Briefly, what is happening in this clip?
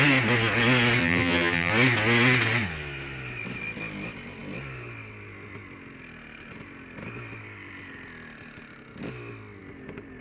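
Honda dirt bike engine revving as it rides up a grassy hillside, its pitch rising and falling with the throttle.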